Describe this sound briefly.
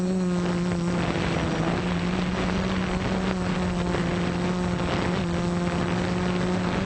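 Multirotor drone's motors and propellers humming at one steady pitch that wavers slightly.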